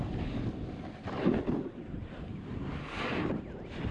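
Wind buffeting the microphone over the hiss and scrape of a snowboard's edge carving through snow, swelling twice as the board turns.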